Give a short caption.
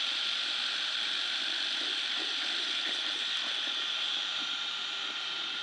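Electric chili paste grinder (a colloid mill driven by an electric motor) running steadily while it grinds chili peppers into paste.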